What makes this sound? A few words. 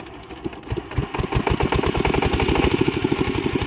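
diesel engine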